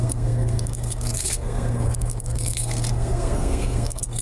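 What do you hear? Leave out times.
Quarters fed one after another into the coin slot of a laundromat washing machine: scattered metallic clinks and scrapes over a steady low hum.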